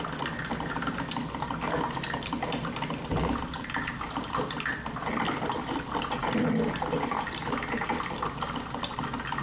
Lower Chautauqua, Boulder, CO, USA - Morning Coffee
Waking up in the morning I alway cook up a pot of coffee. This was as quite cold morning.